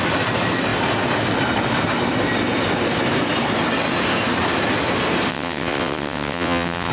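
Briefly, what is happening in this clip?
Double-stack intermodal freight train's container-laden well cars rolling past close by: a loud, steady rumble and clatter of steel wheels on the rails.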